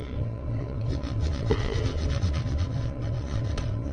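Wooden Ticonderoga graphite pencil shading on paper, filling in small areas solid dark: a faint, scratchy rasp made of many quick, short strokes.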